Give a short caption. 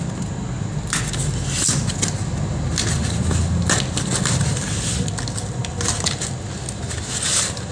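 Cardboard shipping box being torn open by hand: packing tape and cardboard ripping and crackling, with many short sharp rips and taps and the rustle of handling.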